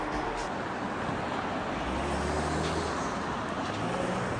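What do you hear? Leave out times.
Street traffic.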